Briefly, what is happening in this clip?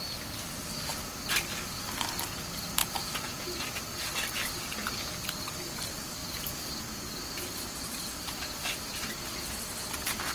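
Dry corn husks crackling and rustling in scattered bits as a rough collie chews and pulls at an ear of sweet corn, over a steady high chirring of crickets.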